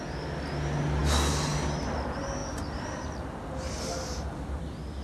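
A person breathing forcefully in time with yoga movements, with two loud breaths about two and a half seconds apart. Small birds chirp steadily in the background.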